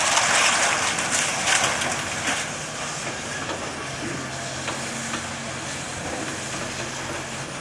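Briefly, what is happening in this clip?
A demolition excavator's engine runs steadily while its jaws tear at the building, with crashing and scraping of falling debris and metal.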